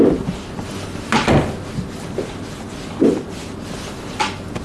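A few soft, scattered knocks and clicks of objects being handled on a kitchen counter, about six in all, spaced irregularly a second or so apart.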